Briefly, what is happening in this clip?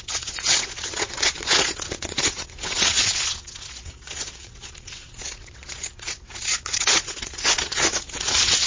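Foil trading-card pack wrappers crinkling and being torn open as the packs are opened by hand, in irregular bursts of crackle with short quieter gaps.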